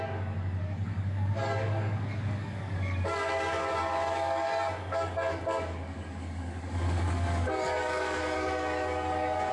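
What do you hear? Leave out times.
A CSX GP40-2 diesel locomotive sounds its horn in several blasts.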